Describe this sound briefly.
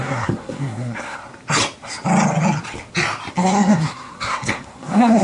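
Small dog growling in irregular bursts while rolling and rubbing itself over the carpet, in a post-bath frenzy, with scuffing against the carpet between growls.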